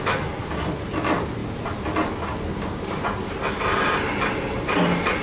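Light clicks and soft rustles of cotton wool being pulled apart and pressed into a plastic funnel by hand, with a brief louder bump near the end.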